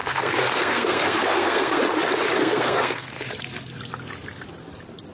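Muddy water sloshing and splashing in a plastic basin as a toy truck is swished through it by hand, for about three seconds. Then a few faint drips as it is lifted out.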